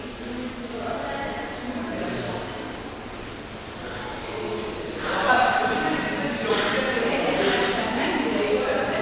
Tate Modern, London, UK - The Rothko Room, part of In The Studio, Tate Modern.
The Rothko Room is usually quiet, but on this occasion there were a number of school groups coming in and out of the room.
Recorded on a Zoom H5.
26 March 2018, 10:20